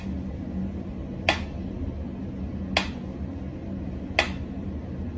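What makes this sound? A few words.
metronome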